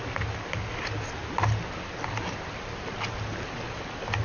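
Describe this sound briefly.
Irregular clicks and light knocks of a utensil against a small metal pot as food is cut up and mixed in it, over a steady faint hiss.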